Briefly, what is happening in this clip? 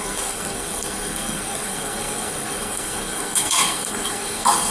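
A steel spoon and bowl clinking and scraping as the bowl is stirred and moved.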